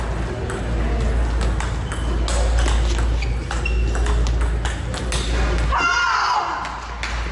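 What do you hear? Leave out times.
Table tennis rally: a plastic ball clicking off paddles and the table at a quick, uneven pace over a steady low hall hum.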